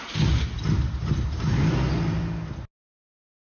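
Subaru EJ205-based forged 2.1-litre stroker flat-four, turbocharged, being cranked on its first start after the build and catching under half a second in, then running unsteadily. The sound cuts off suddenly about two and a half seconds in.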